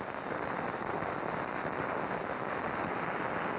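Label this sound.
film noise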